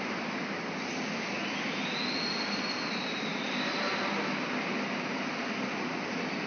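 Small electric motor and propeller of a 150 g depron Yak-54 indoor model plane buzzing steadily in flight. About one and a half seconds in its pitch climbs to a higher whine, then eases back down a couple of seconds later.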